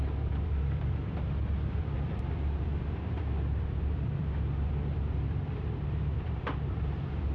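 Passenger boat's engine droning steadily under the rush of its churning wake and wind across the open deck, on a choppy sea. A single sharp knock sounds about six and a half seconds in.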